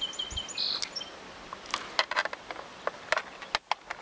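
A small bird chirps a quick run of short high notes at the start. Then comes a series of sharp plastic clicks and taps as the laptop's plastic back panel is set in place and pressed down.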